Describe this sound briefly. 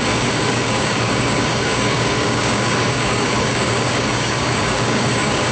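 Gas furnace's draft inducer fan running with a steady hum while the hot surface igniter heats.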